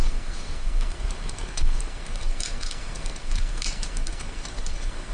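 Typing on a computer keyboard: irregular keystrokes spread over several seconds.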